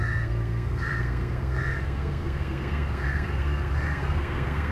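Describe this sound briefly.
Steady low rumble of distant engines at the airfield.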